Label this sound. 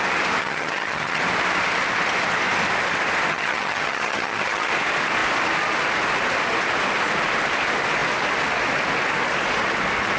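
audience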